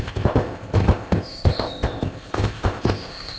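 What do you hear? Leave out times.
Aerial fireworks going off in quick succession: repeated launch bangs and crackling star bursts.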